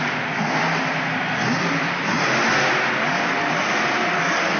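Monster truck engine revving up and down repeatedly, loud, over a dense haze of noise.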